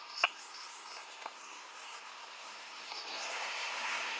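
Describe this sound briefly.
Small birds chirping, with scattered sharp clicks and crackles from hands squeezing and kneading white slime mixed with foam beads in a plastic bowl.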